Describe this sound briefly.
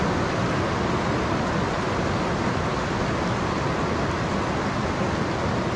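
Stream water rushing over rocks in small cascades.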